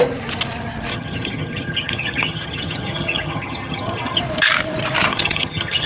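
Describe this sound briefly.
Birds chirping, with a few sharp knocks of a hand tool against the stair's tile trim.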